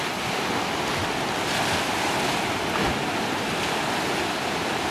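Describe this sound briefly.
Ocean surf breaking over a rocky shore and washing through the shallows.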